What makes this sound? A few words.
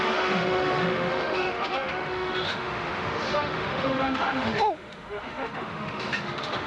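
tractor engine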